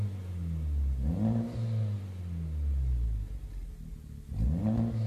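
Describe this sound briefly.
Honda Civic Type R FK8's 2.0-litre turbocharged four-cylinder breathing through an MXP Comp RS exhaust, free-revved in a string of quick blips.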